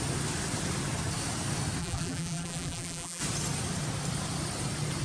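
A steady low rumble, with a brief faint rustle about three seconds in.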